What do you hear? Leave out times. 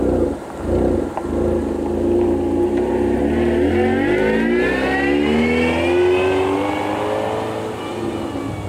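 A small hatchback's engine and exhaust revving as the car drives past several times, its pitch climbing and falling in long sweeps.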